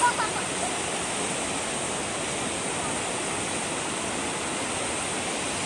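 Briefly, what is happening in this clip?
Shuiliandong waterfall's steady rush of falling water.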